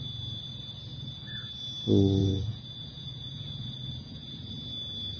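Insects droning: a continuous, even high-pitched tone with a low rumble beneath it. A brief voice sound comes about two seconds in.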